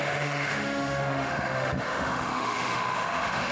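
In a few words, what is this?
paramotor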